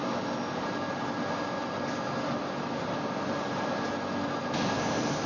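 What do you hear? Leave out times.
Loud, continuous noise of food-processing machinery at a stomach-cooking tank, with a few sharp metallic knocks.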